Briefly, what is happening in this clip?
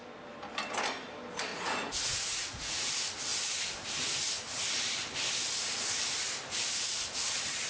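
A cordless drill boring through a metal strip into plywood.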